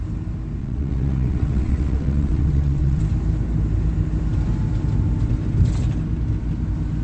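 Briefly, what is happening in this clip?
Heard from inside the cabin, a Plaxton Beaver 2 minibus's diesel engine drones steadily as it drives along, its pitch rising and falling with speed. A few sharp knocks from the bodywork come through at intervals.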